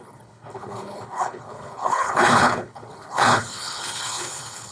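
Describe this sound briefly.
Cordless drill driving screws into a pergola bracket in four short bursts, the motor speeding up and slowing with each one; the last burst trails off.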